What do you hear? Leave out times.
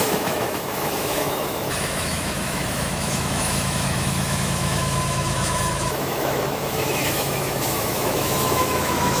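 CSX double-stack container train passing close by: steady rolling rumble and clatter of wheels on rail, with brief high-pitched wheel squeals.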